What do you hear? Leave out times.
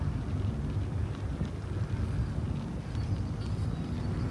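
Strong dust-storm wind buffeting the microphone: a steady, fluttering low rumble.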